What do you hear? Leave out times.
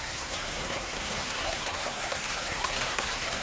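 A small stream trickling and babbling steadily, growing gradually a little louder.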